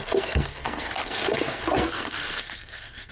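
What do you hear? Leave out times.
Packaging being handled and opened by hand.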